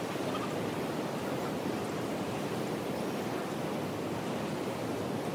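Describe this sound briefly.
Small river waves breaking and washing onto a sandy shore: a steady rushing of water.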